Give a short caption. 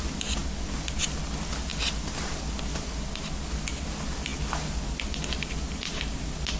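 Close-miked ASMR hand sounds: scratching with many small, irregular clicks and taps.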